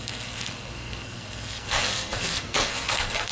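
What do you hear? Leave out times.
Glossy magazine pages rustling and crinkling as a toddler handles and turns them: a few light taps and crackles.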